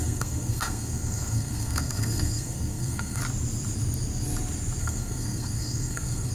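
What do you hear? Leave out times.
Insects trilling steadily at a high pitch over a low background rumble.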